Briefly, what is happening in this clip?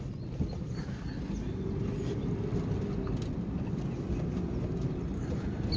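Vehicle rolling slowly along a gravel road, heard from inside the cab: a steady low rumble of tyres on gravel and the engine, with a few small knocks.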